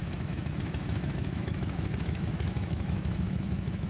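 Loud engine running close by, a steady low rumble.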